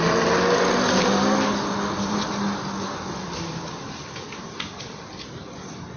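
Fat-tyre electric bicycle with a 48V 250W brushless hub motor riding past on concrete: a buzzing hum from tyres and drive, loudest about a second in, then fading as it rides away.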